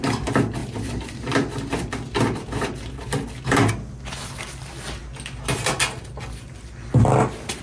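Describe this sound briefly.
Hand screwdriver taking out the motherboard screws in a metal PC chassis: many small clicks and scrapes of the bit in the screw heads, with a few louder knocks.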